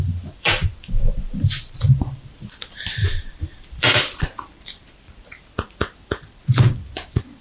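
Trading cards being picked up, slid and set down on a playmat: a run of soft taps, clicks and light thumps on the table, with a short scrape about three seconds in and sharper clicks around four and seven seconds in.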